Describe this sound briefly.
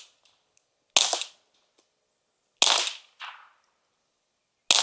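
Suppressed Ruger Mark IV .22 pistol firing nine sharp shots.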